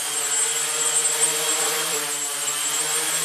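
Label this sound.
quadcopter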